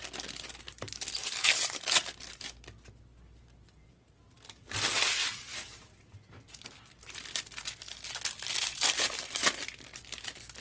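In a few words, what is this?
card pack wrapper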